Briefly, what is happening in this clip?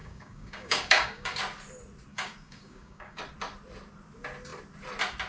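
Irregular clicks, knocks and clatter of hand tools and bicycle parts being handled while a bike is taken apart.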